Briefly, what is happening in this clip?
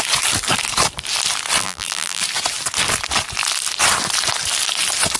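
Foam-bead slime (floam) being squeezed, stretched and folded by hand, giving a dense, irregular crackle of small pops with a few louder ones.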